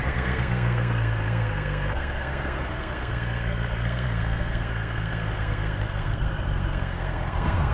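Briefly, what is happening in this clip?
2022 BMW S1000RR inline-four sportbike engine under way at low revs, its pitch stepping between gears.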